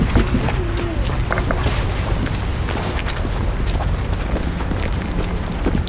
Ecole élémentaire Pérey, Cronenbourg Ouest, Strasbourg, France - Schoolyard with buses passing
Schoolyard with some buses passing around in the afternoon
8 November 2016, 16:27